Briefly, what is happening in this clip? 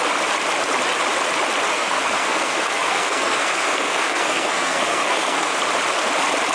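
A mountain stream rushing over rocks at a steady level.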